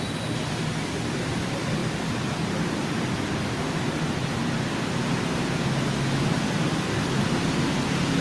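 Steady rushing background noise with a faint low hum underneath.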